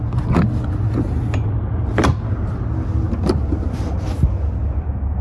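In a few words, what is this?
storage lid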